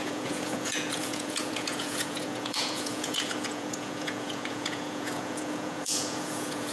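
Ignition coil packs and their plastic connectors being pulled and pushed back into place on the engine, swapping the suspect coil to another cylinder: a few sharp clicks, the loudest about three and a half and nearly six seconds in, over a steady low hum.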